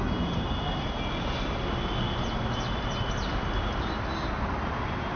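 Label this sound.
traffic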